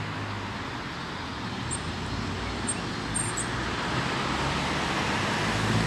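Road vehicle running: a steady low engine-and-road hum with no distinct events, slowly growing louder.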